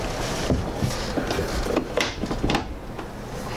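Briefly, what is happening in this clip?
Fold-up wall bed in a Flagstaff travel trailer being swung up into its cabinet over a sofa: scattered knocks and clunks of the bed frame and its lift mechanism, over the steady chatter of a crowded show hall.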